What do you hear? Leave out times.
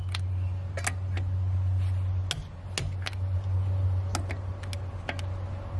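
A 1/2-inch-drive click-type torque wrench ratcheting and clicking as trailer wheel lug nuts are tightened to 80 foot-pounds. The sharp clicks come at irregular intervals throughout, over a steady low hum.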